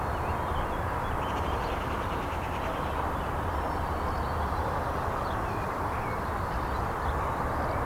In den Klostergärten, Limburg an der Lahn, Deutschland - Fernes Rauschen A3 und ICE
In den Klostergärten, Sonntag. Im Hintegrund rauscht die A3 und donnert der ICE.